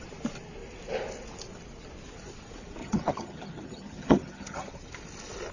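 Samosas being eaten quickly: faint chewing and crunching, with a few sharp knocks, the loudest about four seconds in, from steel tumblers set down on the wooden table.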